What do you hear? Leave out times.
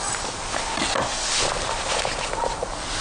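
A kitchen knife knocking on a wooden cutting board a few times as a peeled potato is cut into cubes.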